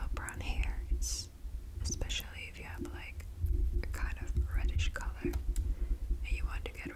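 A woman whispering close to the microphone, with a few light taps and clicks in between.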